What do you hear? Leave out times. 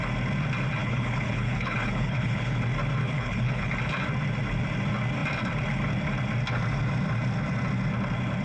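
Motorcycle engine running steadily under way, a constant loud drone with no change in pace.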